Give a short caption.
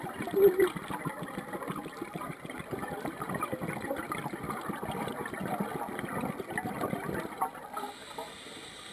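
A scuba regulator breathing cycle heard underwater.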